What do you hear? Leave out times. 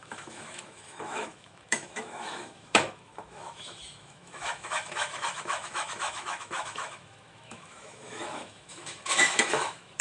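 A spatula stirring and scraping a thick gram-flour, sugar-syrup and ghee batter around a shallow pan.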